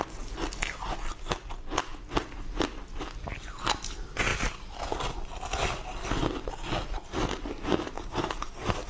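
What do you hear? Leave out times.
Passion fruit ice crunching and cracking close to the microphone as it is bitten and chewed: a dense, unbroken run of sharp cracks and crunches.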